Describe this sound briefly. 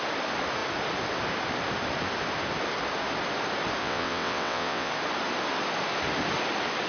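Fast mountain river rushing over rocks in whitewater rapids: a loud, steady, unbroken rush of water.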